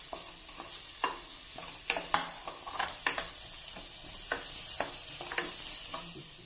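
Chopped onion and garlic sizzling in butter over a high flame in a nonstick pressure-cooker pan, with a wooden spatula scraping and clicking against the pan bottom as it stirs. The sizzle fades away near the end.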